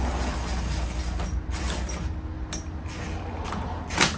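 Small metallic clicks and rattles from hand work on the handlebar clamp hardware, with one sharp metallic click a little past four seconds in.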